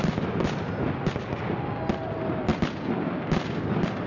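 Fireworks display going off in quick succession: a dozen or so sharp bangs of bursting shells, two or three a second, over a steady rumble and crackle, with a short falling whistle about two seconds in.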